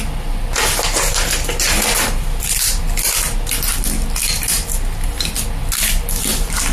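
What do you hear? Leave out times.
Aluminium foil crinkling and crackling as it is crumpled and pressed by hand around a wire armature, in short irregular bursts.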